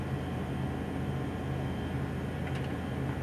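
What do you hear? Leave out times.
Condenser fan motor of a True GDM-26 reach-in cooler running with a steady low hum while the compressor stays off, which the technician takes for a fault in the compressor or its starting components.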